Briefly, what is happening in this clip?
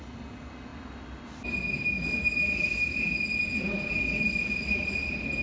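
London Underground train's wheels squealing on curved track over the low rumble of the train.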